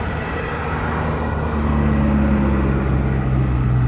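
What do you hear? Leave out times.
Ambulance siren fading as the ambulance drives off, over road traffic noise.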